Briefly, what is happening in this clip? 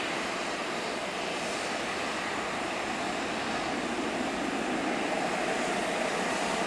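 McDonnell Douglas MD-11 freighter's three jet engines at takeoff power, a steady jet noise as the aircraft lifts off and climbs away.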